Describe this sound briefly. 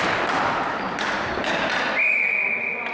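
Ball hockey sticks clacking and a plastic ball knocking in an echoing gymnasium.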